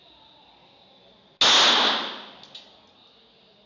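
A single pistol shot, very loud, with an echoing tail that fades within about a second. Two faint clicks follow about a second later.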